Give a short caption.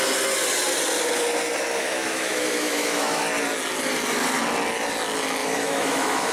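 A pack of modified stock cars racing flat out on an oval, their V8 engines running in a steady, loud chorus whose pitch rises and falls as they lap the track.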